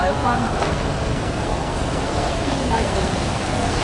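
Busy city street ambience: a steady background hiss with faint snatches of passersby talking, clearest in the first moment.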